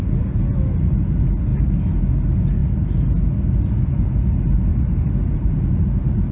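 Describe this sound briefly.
Steady low cabin noise of a Boeing 737-800 on final approach: its CFM56 engines and the airflow over the airframe, heard from a window seat over the wing.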